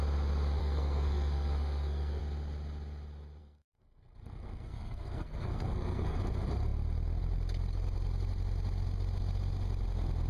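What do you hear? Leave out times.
Light propeller plane's engine droning steadily as heard inside the cabin in flight.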